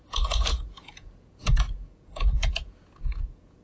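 Typing on a computer keyboard: four short runs of key clicks, about a second apart.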